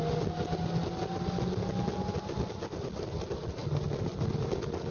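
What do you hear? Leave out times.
Caterham Seven's 1.6-litre Ford Sigma four-cylinder engine pulling hard at speed, heard from inside the open cockpit.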